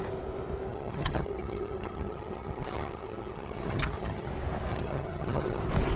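Leaves and branches rustling as a climber on a rope moves through shrubs on a cliff face, with a couple of sharp clicks, over a steady low hum.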